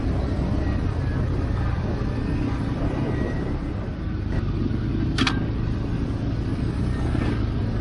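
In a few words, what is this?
ATV engine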